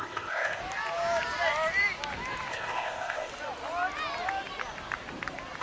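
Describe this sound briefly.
Several voices shouting and calling out across the soccer field at once, overlapping.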